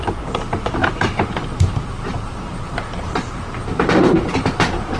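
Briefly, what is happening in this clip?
Scattered clicks and knocks of a laptop and its cables being handled.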